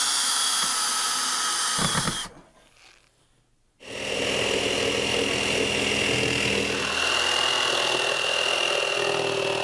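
Cordless drill/driver running, driving screws into a metal cable tray, with a couple of knocks just before it stops about two and a half seconds in. After a short pause, a power tool runs again for about six seconds with a steady high whine.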